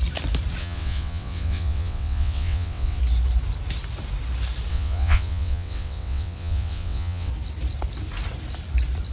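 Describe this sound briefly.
Insects trilling steadily at a high pitch, a fast even pulsing, over a low rumble, with scattered short clicks and a few brief squeaky chirps.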